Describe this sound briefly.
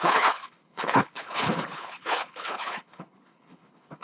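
Handling noise.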